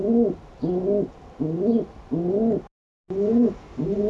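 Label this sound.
pigeon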